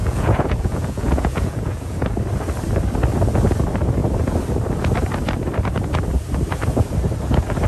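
Wind buffeting the microphone in gusts on a moving ferry's open deck, over a low rumble and the rush of the bay's water.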